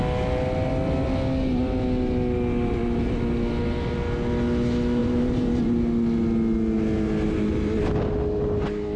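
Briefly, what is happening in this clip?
BMW S1000RR inline-four engine running at highway speed over wind rush.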